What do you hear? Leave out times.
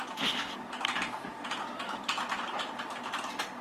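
Pet rat making irregular light clicks and crunches, a few sharper than the rest.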